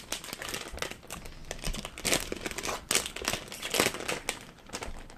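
A thin clear plastic zip bag crinkling and paper sheets rustling as documents are pulled out and unfolded by hand, with irregular crackles throughout.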